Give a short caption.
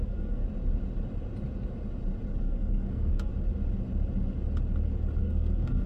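Car driving: a steady low engine and road rumble.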